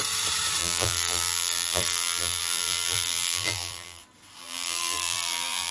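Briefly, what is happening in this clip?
Small electric motor and gearbox of a scale RC crawler whining as it drives in its low off-road gear, with irregular clicks and knocks as the chassis and tyres climb over steel washers and bolts.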